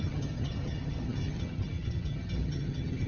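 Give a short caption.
Freight cars rolling past close by: a steady low rumble of steel wheels on rail. Over it, a grade-crossing signal's mechanical bell rings in rapid, even strokes.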